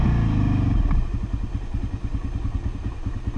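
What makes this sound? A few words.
engine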